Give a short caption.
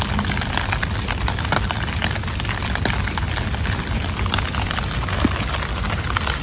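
Steady heavy rain falling, with scattered louder drops ticking close by.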